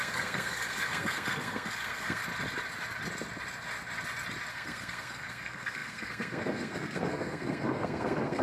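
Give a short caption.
Tractor engine running steadily as it pulls a Güttler Greenmaster prism roller and harrow across a field, growing fainter as it moves away.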